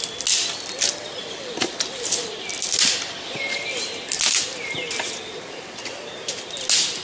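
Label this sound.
wood chopping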